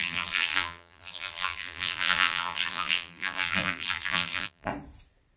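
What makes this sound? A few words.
scrubbing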